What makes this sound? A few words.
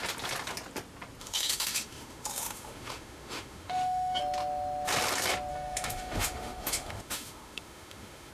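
doorbell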